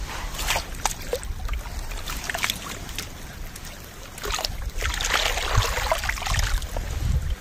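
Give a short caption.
Water splashing and sloshing as hands rinse vegetables in a metal pan in a shallow stream.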